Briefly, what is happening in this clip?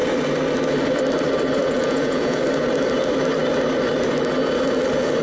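Steady engine drone of a passenger ferry under way, heard inside the cabin: a loud, even hum of several constant low tones over a rushing noise.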